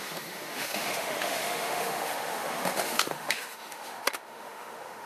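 Skateboard wheels rolling on concrete, then a handful of sharp clacks about two and a half to four and a half seconds in as the board pops onto a concrete ledge and comes off it, with another clack near the end.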